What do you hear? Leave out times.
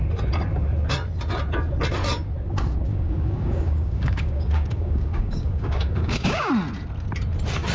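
Metal clicks, knocks and scraping from hand work on a car's front steering knuckle and CV drive axle, over a steady low hum.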